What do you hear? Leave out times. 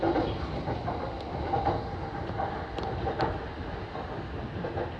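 Yamanote Line electric train running along the track, heard from inside the driving cab.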